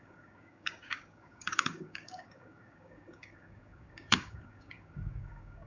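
AAA batteries being handled and pressed into the plastic battery compartment of a BPL Smart Oxy04 fingertip pulse oximeter: a series of small clicks and taps, the sharpest about four seconds in, followed by a soft low thump.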